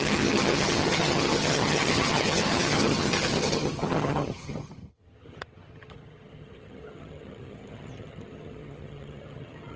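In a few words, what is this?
passing train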